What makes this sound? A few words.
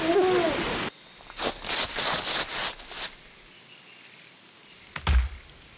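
axe chop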